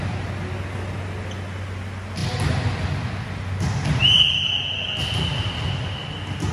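Volleyball gym ambience over a low hum, with a thud about two seconds in, then one long, steady high-pitched whistle lasting over two seconds.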